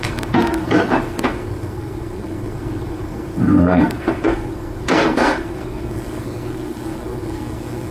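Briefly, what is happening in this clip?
Metal handling and tool sounds at a metal lathe.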